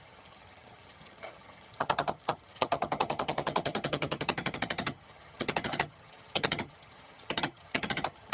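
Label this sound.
hammer drill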